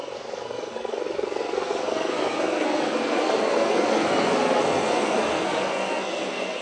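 A formation of four HAL Dhruv helicopters passing low overhead: rotor chop and turbine noise swell to a peak about halfway through as they go over, then fade.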